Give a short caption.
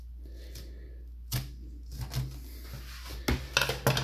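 Taped kraft-paper mailer being handled and opened: scattered sharp clicks and paper rustling.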